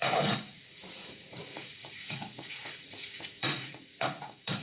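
Food sizzling as it fries in a pan while a utensil stirs it. A few sharp clacks of the utensil against the pan: one near the start and three close together near the end.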